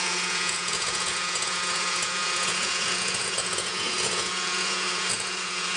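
Electric hand mixer running at high speed, its beaters whipping egg whites into a stiff foam in a stainless steel pot: a steady motor hum under the hiss of the beaters.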